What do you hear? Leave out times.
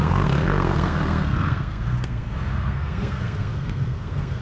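Off-road dirt bikes racing past one after another on a loose dirt trail, engines revving up and down with each pass. Tyres scrape and throw dirt.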